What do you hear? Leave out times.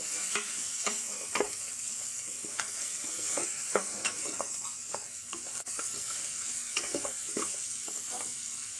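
Meat and bones sizzling as they sauté in a metal pot, with a wooden spatula scraping and knocking irregularly against the pot as they are stirred.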